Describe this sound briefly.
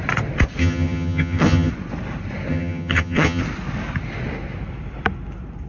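Aerial fireworks shooting off one after another.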